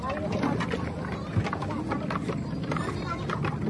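Irregular metallic clinks and knocks of a steel ladle against a steel pot as rose syrup is ladled over ice into milk, with voices chattering in the background.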